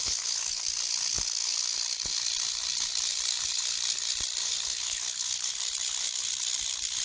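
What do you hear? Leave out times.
Homemade electrostatic corona motor running on a high-voltage module, its rotor spinning steadily: a continuous fast crackling hiss from the electrodes and rotor.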